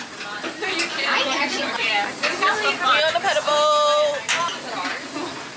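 Several women's voices chattering over one another, with one voice holding a drawn-out call about three and a half seconds in.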